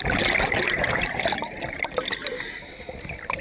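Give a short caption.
Scuba regulator breathing heard underwater.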